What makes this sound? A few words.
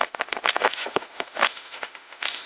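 touchscreen typing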